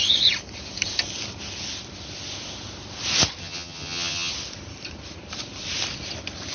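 Handling noises from feeder fishing tackle: rustling and rubbing, with a few short high chirps at the start. About three seconds in comes one sharp swish that quickly swells and cuts off, the loudest sound here.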